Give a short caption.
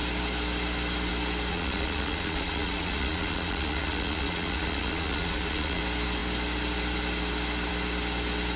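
Steady, even hiss with a constant low hum and a few steady tones beneath it, unchanging throughout; no speech comes through.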